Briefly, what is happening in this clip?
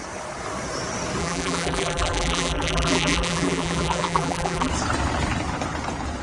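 A car driving past over cobblestones.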